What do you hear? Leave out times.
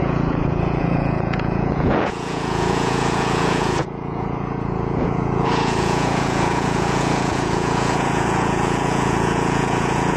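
Lawn tractor engine running steadily under load as the tractor is driven through thick mud.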